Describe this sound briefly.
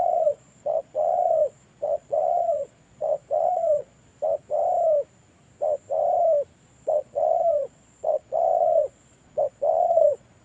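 Spotted dove cooing close by.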